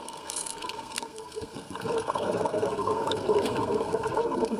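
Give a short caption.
Scuba diver breathing through a regulator underwater.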